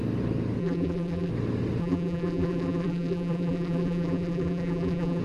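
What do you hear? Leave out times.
Valtra T234 tractor's six-cylinder diesel engine running steadily while pulling a plough through the field.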